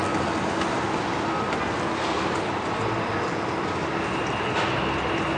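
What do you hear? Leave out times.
City street ambience: a steady wash of traffic noise with a faint hum running under it.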